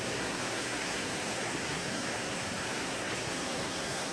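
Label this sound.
dam spillway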